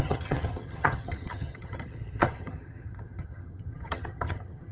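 Scattered light clicks and knocks of a baby rocker's plastic frame parts and tube being handled and pushed together, the sharpest about two and a half seconds in.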